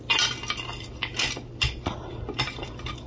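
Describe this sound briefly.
Costume jewelry clinking and rattling as pieces are handled and set down: a string of light clicks and jingles.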